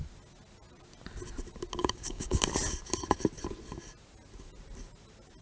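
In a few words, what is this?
scratching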